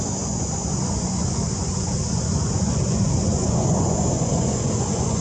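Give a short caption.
A steady, high-pitched insect chorus drones on without a break.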